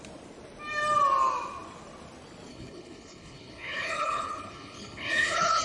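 White peacock (leucistic Indian peafowl) calling: three loud cries, about a second in, about four seconds in, and a third starting near the end. Each cry is short and falls in pitch at its close.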